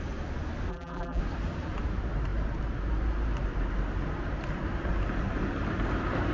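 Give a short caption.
City street traffic.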